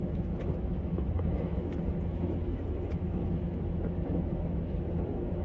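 Cabin sound of a JR Kyushu 783 series electric train running at speed: a steady low rumble of wheels on rail with a low steady hum, and a few faint clicks.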